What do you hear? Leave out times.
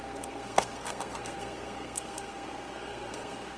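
Precision screwdriver driving the small screws of a 2011 15" MacBook Pro's aluminium bottom case back in: scattered light clicks and ticks of the bit and screws against the case.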